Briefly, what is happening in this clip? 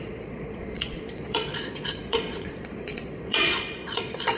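Metal fork and spoon clinking and scraping against a plate during a meal: irregular sharp clinks, a few at a time, some louder than others.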